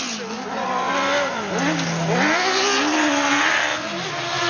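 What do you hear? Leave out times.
Several race-car engines revving hard on a dirt autocross track, their pitch climbing and dropping again and again through gear changes and corners, overlapping one another.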